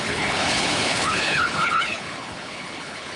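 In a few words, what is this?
ocean waves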